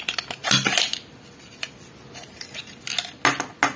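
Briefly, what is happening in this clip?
Sharp plastic clicks and taps from a small plastic sliding-drawer magic coin box being worked by hand, its drawer slid in and out.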